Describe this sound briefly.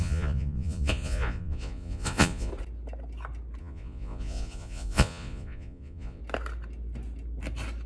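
Kitchen knife chopping onion and tomato on a plastic cutting board.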